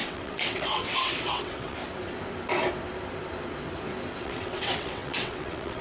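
Light clicks and knocks of small items being handled and set down on a wooden bedside cabinet while it is tidied, with a few brief brushing sounds early on and one sharper knock about two and a half seconds in, over a faint steady room hum.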